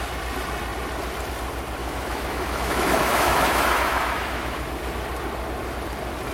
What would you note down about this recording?
Sound of the waves, On the coast, Zoom H2n MS+XY +Sptial Audio